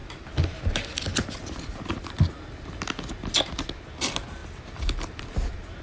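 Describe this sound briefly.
2020 Panini Mosaic NFL trading cards being handled and slid against one another: a faint, irregular run of light clicks and rustles.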